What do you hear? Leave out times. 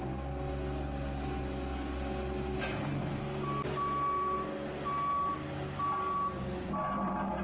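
Diesel engine of a Hamm tandem asphalt roller running steadily.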